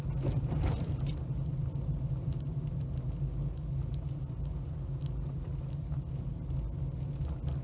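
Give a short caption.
Steady low rumble of a car driving, heard from inside the cabin: engine and road noise.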